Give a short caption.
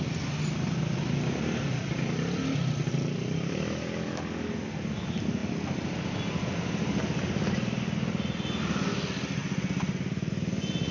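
Steady low rumble of road traffic with motorcycle engines, swelling and fading slowly as vehicles pass.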